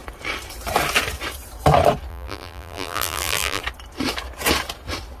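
Foil snack wrappers crinkling and rustling in a series of short bursts as they are handled and opened, with one louder short sound about one and a half seconds in.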